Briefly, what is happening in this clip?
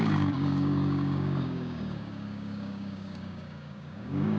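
McLaren 570S's 3.8-litre twin-turbo V8 idling steadily.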